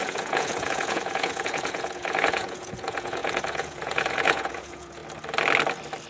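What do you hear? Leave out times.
Geared hand winder cranked fast, winding up the braided rubber motor of a free-flight model airplane.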